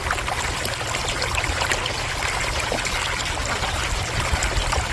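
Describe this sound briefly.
Koi pond water running steadily with a continuous trickling and splashing, over a low rumble that swells now and then.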